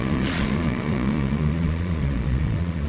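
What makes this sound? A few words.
fire truck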